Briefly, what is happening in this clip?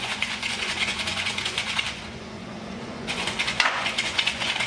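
Fried dough balls and granulated sugar with cinnamon rattling in a bowl as it is shaken to coat them. There are two bouts of quick rattling.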